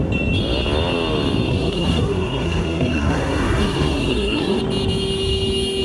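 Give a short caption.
Motorcycle engines on a group ride, revs rising and falling as the bikes ride along, with wind noise on the microphone.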